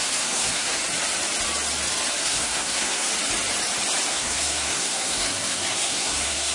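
Rain-swollen water overflowing a rock check dam and spilling in a small waterfall onto the stones and pool below: a steady rushing splash.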